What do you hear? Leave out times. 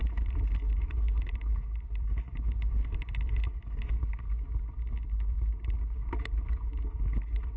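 Wind and ride rumble buffeting the microphone of a camera mounted on a mountain bike riding a rocky dirt trail, with frequent rattles and knocks from the bike over the rough ground.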